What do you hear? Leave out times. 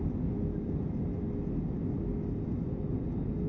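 Cabin noise inside an Airbus A320-family jet airliner on approach: a loud, steady rumble of the engines and rushing air, with a steady hum running through it.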